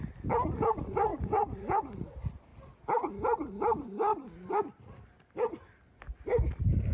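Dog barking at a passer-by: a quick run of about five barks, a second run of about six, then two single barks near the end.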